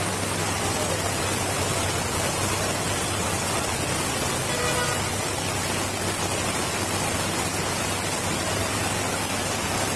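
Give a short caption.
Steady rush of heavy rain and road traffic, with vehicle horns tooting briefly a few times.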